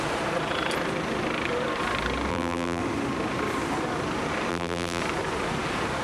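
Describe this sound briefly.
Fire trucks' engines running steadily at a fire scene, a loud, even din with no distinct events.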